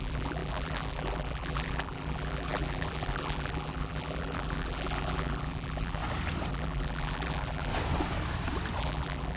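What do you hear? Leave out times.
Small waves washing up and drawing back on a sandy beach.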